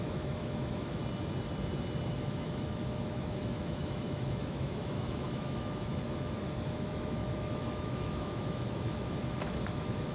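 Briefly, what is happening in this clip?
Cabin noise of an Embraer E-Jet on final approach: steady jet-engine drone with a whining tone that slides slightly lower.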